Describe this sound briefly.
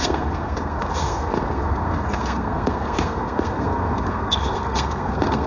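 Tennis rally on a hard court.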